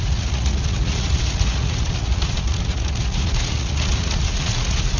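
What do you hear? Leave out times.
Car cabin noise while driving a wet highway in blowing rain: a steady low road and engine rumble with the hiss and patter of rain hitting the windshield and body.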